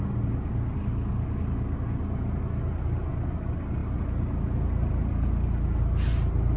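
A steady low mechanical hum with a brief hiss about six seconds in.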